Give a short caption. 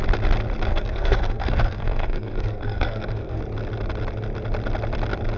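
Motorcycle engine running at a steady cruise, with wind rushing and buffeting over the microphone.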